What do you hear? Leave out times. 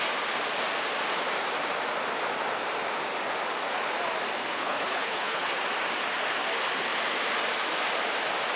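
Small sea waves breaking and washing up on a sandy beach: a steady, continuous surf hiss.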